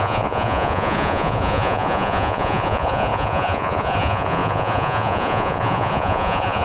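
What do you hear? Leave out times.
Onboard sound of a radio-controlled Mini-class racing car running on a carpet track: a steady whir of motor and gears with a faint whine that rises and falls with speed. Rapid small clicks and rattles come from the chassis.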